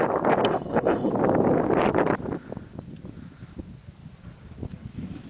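Wind buffeting the camera's microphone, a loud rushing noise that drops suddenly to a low rumble about two and a half seconds in.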